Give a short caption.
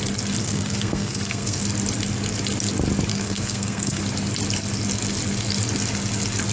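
Cornflake-crumbed chicken pieces deep-frying in hot oil in a steel pan: a faint, steady sizzle with fine crackling.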